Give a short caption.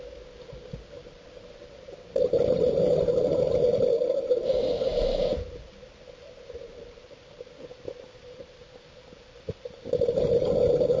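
A diver breathing on a closed-circuit rebreather, heard underwater.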